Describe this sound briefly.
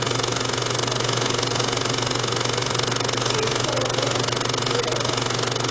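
Century 35mm film projector running in a carbon-arc projection booth: a steady mechanical running sound with a strong low hum. It changes character abruptly a few times as different parts of the machine come close.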